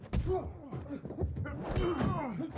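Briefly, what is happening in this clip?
Movie fight sounds.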